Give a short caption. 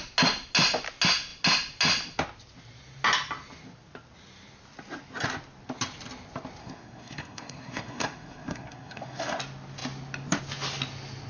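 Hammer blows on the aluminium housing of a seized Denso 10P30-style automotive A/C compressor, driving its two halves apart.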